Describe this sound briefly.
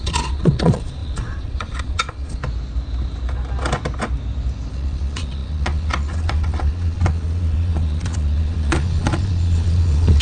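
Irregular sharp clicks, taps and light rattles of plastic and small metal parts as a Toshiba laptop is taken apart by hand: the case is handled and a screwdriver is worked under the keyboard's edge.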